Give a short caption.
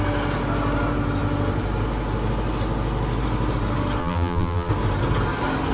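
Diesel engine of an LS 80 front-loader tractor running steadily, heard from inside the tractor's cab.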